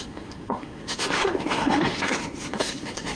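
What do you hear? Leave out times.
Packaging being handled.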